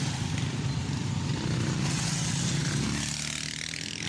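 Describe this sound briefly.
Motor vehicle traffic on a road: engines running steadily.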